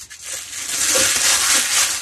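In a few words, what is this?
plastic bag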